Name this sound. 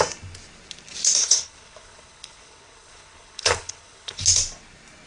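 desoldering tools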